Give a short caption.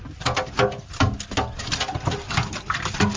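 Water splashing and sloshing.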